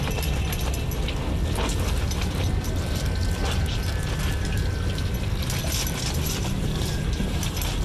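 Clothes being washed by hand in a plastic tub of soapy water: wet fabric squeezed and rubbed, giving irregular squelches, drips and small splashes.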